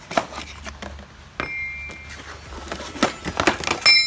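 Cardboard box being handled and rummaged, with knocks of heavy painted-steel recovery point brackets shifting inside. Near the end, a sharp metallic clink rings briefly.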